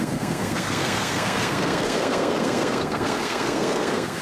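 Wind rushing over a camcorder microphone: a steady noisy rumble without any clear tone, swelling a little in the middle and easing near the end.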